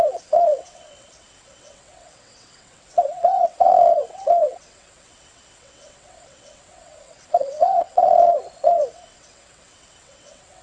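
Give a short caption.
Spotted dove (Streptopelia chinensis) cooing.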